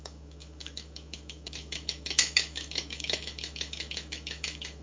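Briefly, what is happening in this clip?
Kitchen bowls and utensils: stainless steel and glass mixing bowls knocked and set down.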